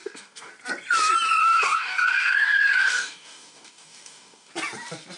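Short bursts of laughter and scuffling, then a high-pitched, wavering squeal lasting about two seconds, the loudest sound here, from one of the men being pinned down in a play fight; it fades to quieter shuffling near the end.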